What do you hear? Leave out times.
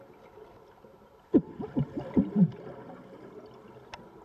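Scuba regulator heard underwater.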